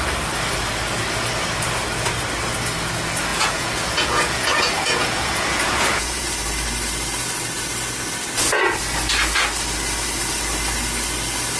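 Kitchen noise: a steady sizzling hiss with scattered small clicks and clatter, and two louder knocks about nine seconds in.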